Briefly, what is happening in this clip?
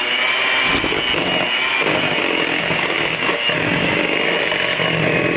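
Small electric hand mixer running steadily, its beaters churning a thick yogurt-and-pudding batter in a plastic bowl: a constant high motor whine with an uneven rattle of the beaters in the mix.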